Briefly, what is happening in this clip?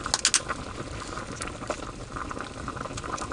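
A pot of liquid boiling steadily over a campfire, bubbling throughout, with the wood fire crackling in scattered sharp pops.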